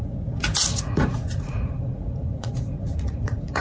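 Hands handling small plastic bags of diamond-painting drills on a tabletop: a few sharp clicks and taps, the loudest about a second in.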